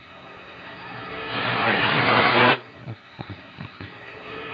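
Static hiss from a Yaesu FTdx10 shortwave receiver tuned between stations on the 31 m band, swelling steadily louder, cutting off abruptly a little past halfway, then swelling again. A few faint ticks sound in the quiet gap.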